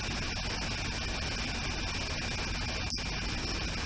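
Steady electrical mains hum with hiss, with a faint click about three seconds in and another about four seconds in.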